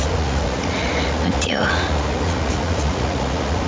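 A woman's soft whispered murmur, one brief sound with a falling pitch about one and a half seconds in, over a steady low room hum, with a few faint clicks.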